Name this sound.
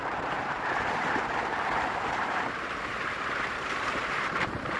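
wind noise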